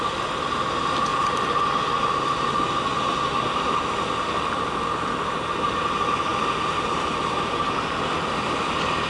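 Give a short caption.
Steady waterfront ambience: water lapping and gurgling against a rock shoreline, with a constant high-pitched hum.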